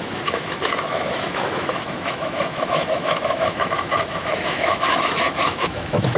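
Pizza cutter rolling and scraping through a crusty baked pizza on a metal pizza pan, in a run of rough cutting strokes, with a few sharper knocks near the end.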